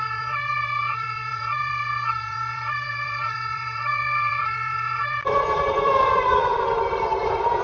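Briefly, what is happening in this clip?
Emergency alert sirens played one after another.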